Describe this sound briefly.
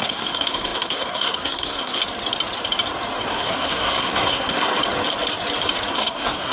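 Forestry mulcher head grinding through brush and small trees: a steady, dense rattling clatter of cutter teeth tearing into wood, with chips and debris flying.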